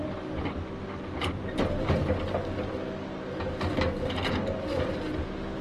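Tigercat 234B knuckleboom log loader running steadily under load while its grapple handles logs onto a log truck's load. Sharp wooden knocks of logs striking the stack come in a cluster about a second and a half to two seconds in, and again around four seconds.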